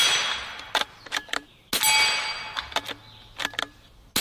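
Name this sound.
rifle and steel target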